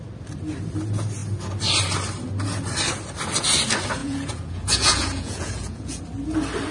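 Paper pages of a textbook being turned by hand: several short rustles of paper sliding and flipping.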